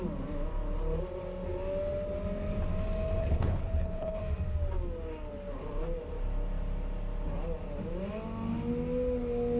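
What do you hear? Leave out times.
Merlo 42.7 Turbo Farmer telehandler's diesel engine heard from inside the cab, its revs rising and falling again and again as the machine is driven and manoeuvred.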